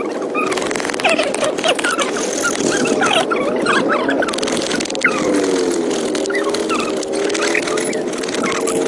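A large knife blade shaving and scraping a thin wooden stick, in repeated short strokes. Birds chirp in the background.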